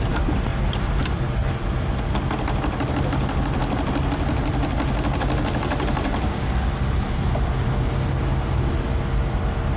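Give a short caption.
AdBlue glugging out of a plastic jug through a flexible spout into a vehicle's AdBlue tank.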